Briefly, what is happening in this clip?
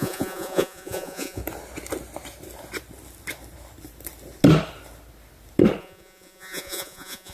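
Footsteps crunching over dry twigs and forest litter.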